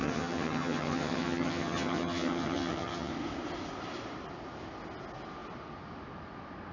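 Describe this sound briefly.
British Airways Boeing 777 twin-jet on final approach.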